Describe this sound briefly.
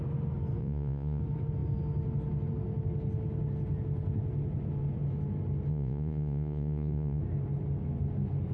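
Karosa C955 Récréo bus heard from inside the cabin while driving: a steady low diesel engine and road drone with a higher steady whine over it.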